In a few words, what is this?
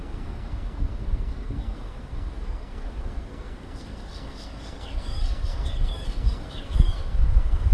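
street traffic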